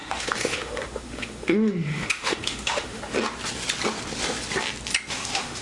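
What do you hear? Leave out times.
Close-up chewing of a bite of whole dill pickle topped with whipped cream: a dense run of wet crunches and mouth noises.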